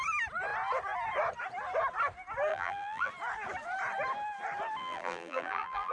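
A team of harnessed sled dogs barking and yelping all at once, a loud, unbroken chorus of many overlapping rising and falling calls. It is the clamour of a hooked-up team straining to be let go.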